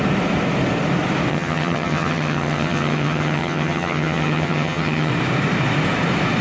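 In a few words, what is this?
diesel train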